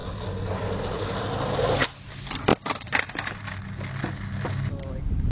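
Skateboard wheels rolling on pavement, growing louder, then cutting out abruptly about one and a half seconds in as the board leaves the ground, followed by several sharp clacks and knocks of the board hitting the ground.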